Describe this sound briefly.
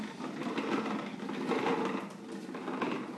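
Plastic tricycle wheels rolling over a hardwood floor as the trike is pushed along: a continuous rolling rumble with small irregular clicks.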